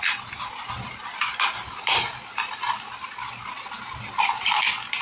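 Small plastic toy pieces being handled and clicked together, a few scattered light clicks, the sharpest about two seconds in and a quick run of them near the end.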